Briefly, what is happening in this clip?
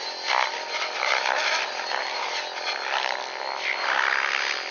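Radio-controlled model helicopter flying aerobatics: its motor and rotor give a loud, steady, pitched sound that swings up and down in pitch as it flips and passes, with short chopping pulses during the hard manoeuvres.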